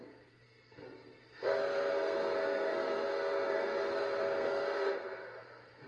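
One long steam whistle blast from the onboard sound system of a Lionel Pere Marquette 1225 Berkshire model locomotive: a steady chord of several notes with a hiss over it. It starts about one and a half seconds in, holds for about three and a half seconds, and cuts off sharply.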